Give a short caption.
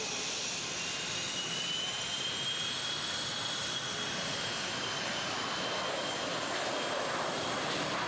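F-14 Tomcat's twin jet engines at full power with afterburners lit through the takeoff roll and lift-off: a loud, steady jet noise with a high turbine whine that wavers slowly in pitch.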